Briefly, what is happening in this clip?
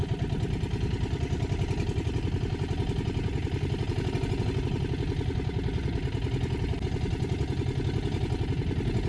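Small engine of a motorized outrigger fishing boat (bangka) running steadily while the boat is under way on choppy sea.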